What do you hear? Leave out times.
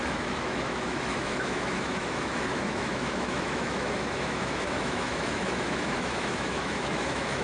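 Yanmar bean combine harvester running steadily while cutting and threshing dry black soybean plants: an even, dense machine noise with a low engine hum underneath.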